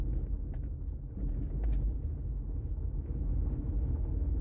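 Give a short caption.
A car driving: a steady low rumble of road and engine noise, with scattered light clicks and knocks.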